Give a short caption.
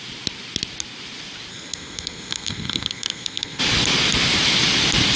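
Raindrops tapping on the camera and its microphone: scattered, irregular sharp ticks.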